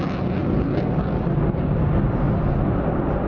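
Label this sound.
jet engine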